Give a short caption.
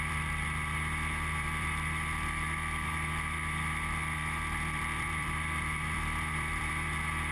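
Flexwing microlight trike's engine and propeller running steadily at an unchanging pitch in level cruise.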